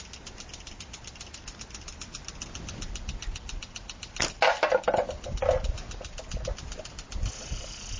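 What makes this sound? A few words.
slingshot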